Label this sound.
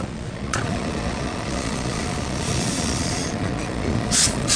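steam iron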